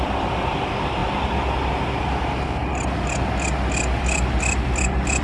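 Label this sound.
cricket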